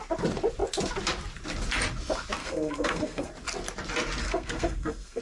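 Domestic hens clucking softly and repeatedly among themselves while they peck grain feed from a tray, with quick sharp taps of their beaks.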